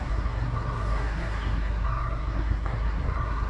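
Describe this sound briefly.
Articulated lorry reversing.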